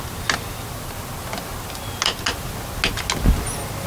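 Sharp plastic clicks and taps from a screwdriver and a yellow plastic male plug being handled as the plug is wired onto an extension-cord lead: about six brief clicks, one early and the rest bunched in the second half.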